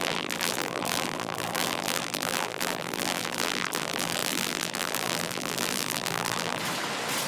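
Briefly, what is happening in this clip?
Heavy small-arms gunfire, rifle and machine-gun shots overlapping without a break.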